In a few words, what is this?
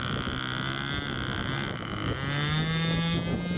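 model airplane engine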